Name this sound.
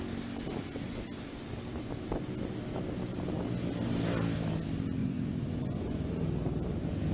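motorcycle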